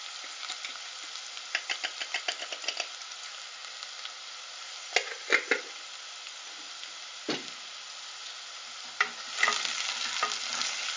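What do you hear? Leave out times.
Red onion, garlic and spring onion sizzling softly in butter in an aluminium pot.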